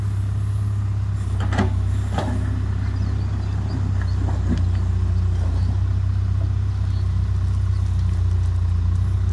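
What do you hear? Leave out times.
Diesel engine of a Case 770 backhoe loader running steadily at low revs, with a few sharp knocks and scrapes from the bucket working a gravel pile.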